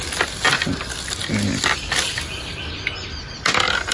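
Rustling of a plastic zip-top bag and the clinking of loose steel bolts and nuts as a hand sorts through them, with one sharp click about three and a half seconds in.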